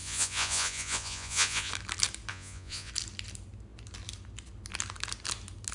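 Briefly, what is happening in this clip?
Plastic snack packaging crinkling and tearing as it is opened by hand.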